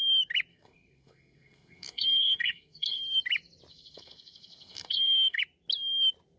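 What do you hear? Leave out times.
A caged tailorbird (prenjak) calling over and over in loud, sharp groups of two or three notes.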